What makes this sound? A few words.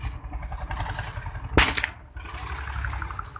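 rifle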